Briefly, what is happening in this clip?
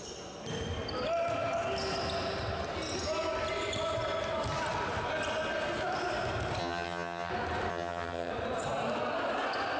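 A futsal ball being kicked and bouncing on a wooden indoor court, with voices calling out across an echoing sports hall.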